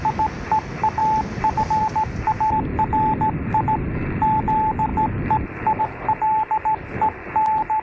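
Morse code: a single beeping tone keyed in short and long pulses, dots and dashes, over a loud hiss of radio static with a low rumble. The beeping stops about 8 seconds in and the static fades out and cuts off shortly after.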